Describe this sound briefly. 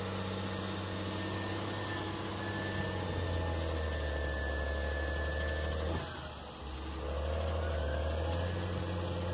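John Deere tractor's diesel engine revving hard under load as it tries to pull a loaded trailer out of deep mud, in long surges that drop back several times before building again.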